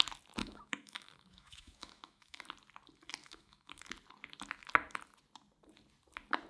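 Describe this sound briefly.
Silicone spatula folding a thick whipped-cream and cottage-cheese mixture in a glass bowl.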